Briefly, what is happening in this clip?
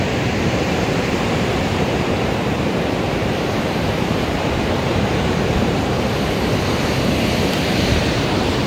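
Ocean surf breaking and washing up the beach, with wind buffeting the microphone.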